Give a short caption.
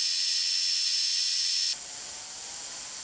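Metal lathe spinning up with a rising high whine.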